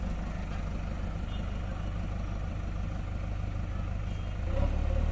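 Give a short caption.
Diesel engines of heavy road-construction machines, JCB backhoe loaders and a Mahindra motor grader, running steadily.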